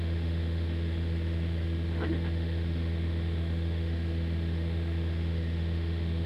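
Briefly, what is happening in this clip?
Aircraft engine drone heard inside the cabin during cruise, steady and loud.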